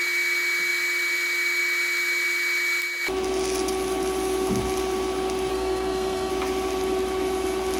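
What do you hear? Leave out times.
TIG welding arc from an Everlast 160STH welder running beads on steel angle iron: a steady hiss with a constant humming tone.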